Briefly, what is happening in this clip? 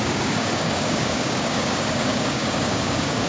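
Floodwater pouring fast over a rocky reservoir spillway in full flood: a steady, loud rush of churning water.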